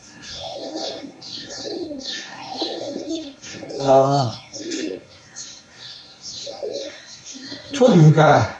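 Pigeons cooing, short low calls repeated every second or so, with small birds chirping high over them.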